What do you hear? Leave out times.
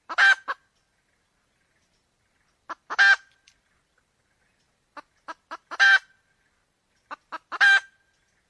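Red junglefowl hen calling.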